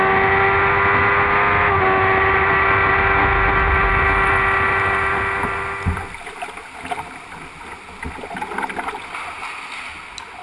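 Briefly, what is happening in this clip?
Single-seater race car engine at high revs, heard from onboard, its pitch dipping and climbing slightly.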